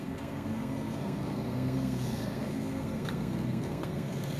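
Mercedes-Benz Citaro city bus engine running steadily, getting louder about half a second in.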